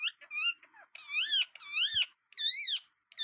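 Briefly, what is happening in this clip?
Rose-ringed parakeet calling.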